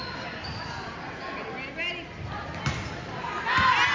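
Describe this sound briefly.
Volleyball thumping as it is struck and bounces on a hardwood gym floor, echoing in the hall.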